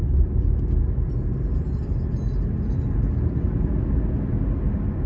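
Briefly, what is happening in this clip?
Car road noise heard from inside the cabin while driving.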